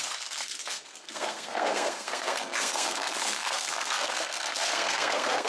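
Candy wrappers and plastic packaging crinkling and rustling as hands rummage through a pile of wrapped sweets and handle a plastic candy tub: a dense run of crackles and small clicks.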